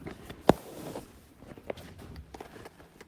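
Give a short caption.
Handling noise from a Louis Vuitton tote bag being moved and touched.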